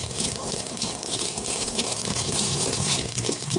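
Sesame seeds being ground with a stone pestle in a stone mortar: a steady gritty crackling of crushing strokes that stops abruptly near the end.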